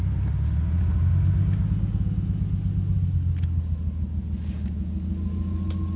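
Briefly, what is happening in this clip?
Turbocharged Nissan RB20 straight-six in an S13 idling steadily.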